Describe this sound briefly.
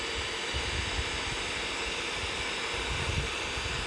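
Electric stand mixer's motor running steadily as its twin beaters whip egg whites in a stainless steel bowl.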